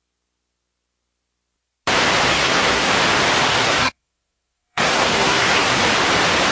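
Two bursts of loud static hiss, each about two seconds long, starting and stopping abruptly with silence between them.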